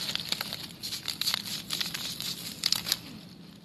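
Dry fallen leaves rustling and crackling faintly, a scatter of short crackles, as a hand works through the leaf litter; the crackles thin out after about three seconds.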